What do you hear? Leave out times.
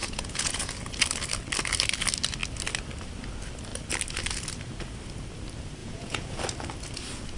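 Snack-bar wrapper being torn open and crinkled in the hands.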